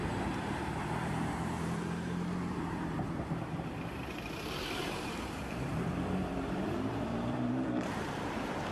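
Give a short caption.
Sports car engines and street traffic as cars drive past.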